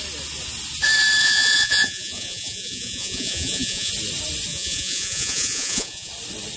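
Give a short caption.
A 7¼ in gauge miniature steam locomotive hissing steam.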